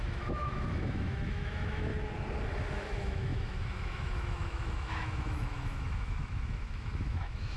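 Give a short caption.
Mountain bike rolling fast down a paved street: wind rushing over the camera and the knobby tyres humming on the asphalt.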